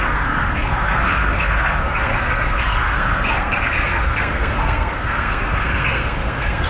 City Park, Yambol, Bulgaria - flock of crows
recording a flock of crows as they approach one of their favorite sleeping spot.
29 July 2014